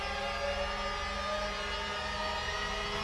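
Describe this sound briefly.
A steady, sustained drone of several held tones over a low hum, even in level throughout.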